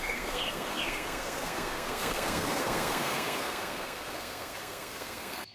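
Small waves washing on a sand beach: a steady hiss of surf that swells about two and a half seconds in, with a few short bird chirps near the start. The surf cuts off suddenly near the end.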